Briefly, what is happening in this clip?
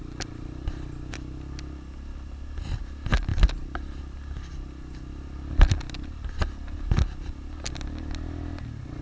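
Honda motorcycle engine running steadily while riding a rough dirt road, with sharp knocks and clatters as the bike jolts over bumps.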